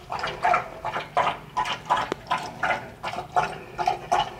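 Dog lapping water from a bowl, a faint, even run of laps about three a second, with one sharp click midway.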